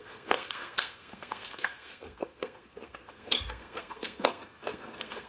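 Close-up eating sounds of fufu and ogbono soup eaten by hand: irregular mouth clicks, lip smacks and chewing, with fingers being sucked clean.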